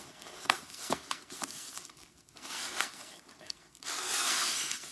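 A cardboard box being opened by hand: a few light knocks and taps, then tearing and rustling, loudest for about a second near the end.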